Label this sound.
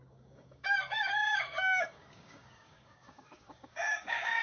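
rooster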